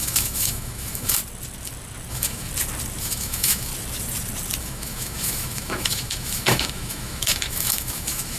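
Artificial pine greenery stems handled and moved about, with faint rustling and a few scattered sharp ticks and clicks, the loudest about six and a half seconds in.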